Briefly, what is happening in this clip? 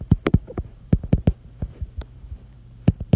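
A stylus tapping and clicking irregularly on an iPad's glass screen while handwriting, in uneven clusters of sharp taps, over a faint low steady hum.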